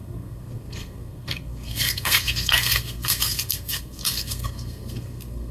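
Slime with mini balls being handled and stretched, giving a run of sticky crackles and snaps about halfway through, the sharpest a little past the middle, with a few fainter clicks before and after.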